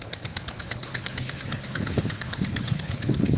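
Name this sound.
engine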